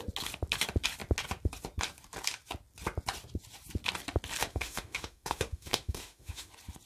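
A thin-cardstock tarot deck being shuffled by hand: a quick, uneven run of soft card flicks and snaps that starts after about a second and keeps going.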